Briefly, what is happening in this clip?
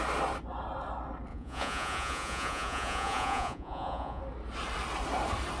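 A person blowing hard on wet poured paint to push it across the surface.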